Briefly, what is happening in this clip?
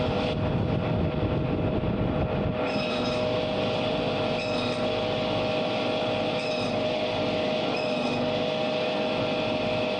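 Electric meat-and-bone band saw running with a steady whine while chunks of catla carp are pushed through the blade.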